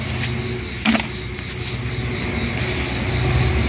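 Crickets chirping in a steady, even pulsing rhythm, with one sharp click about a second in and low handling and rustling noise that grows louder toward the end.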